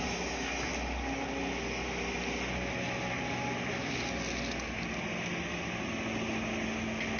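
Sumitomo crawler excavator's diesel engine running steadily as the machine travels on its tracks up a dirt slope, with a couple of sharp clicks near the end.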